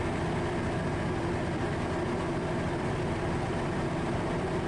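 MARC diesel locomotive idling steadily and loudly at a standstill, an even, unchanging engine sound.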